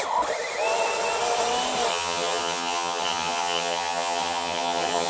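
Small 12-volt electric transfer pump running with a steady motor whine, pumping automatic transmission fluid through plastic tubing; its pitch dips slightly a couple of times.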